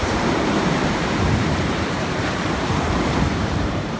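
Ocean surf washing onto the beach, a steady rush, with wind buffeting the microphone.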